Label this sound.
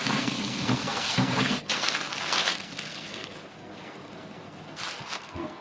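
running water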